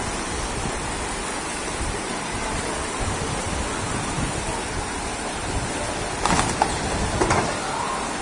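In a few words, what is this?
floodwater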